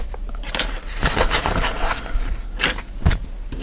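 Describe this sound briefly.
Paper dollar bills being handled: short rustles and crinkles with light taps, several of them spaced irregularly.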